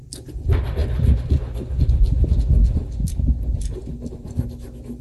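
Scratching and rubbing as a small piece of jewelry is handled and worked by hand close to the microphone, over a low handling rumble; it is strongest in the first half and thins out near the end.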